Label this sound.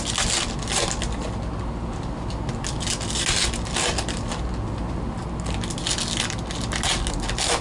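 card pack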